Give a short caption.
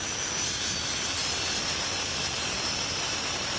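Wood lathe motor running with steady tones while a turning tool works the spinning wood.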